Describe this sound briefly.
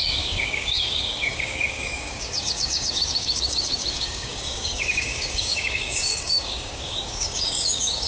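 Several songbirds singing: chirps and a few rapid trills from different birds come and go over a steady low rumble.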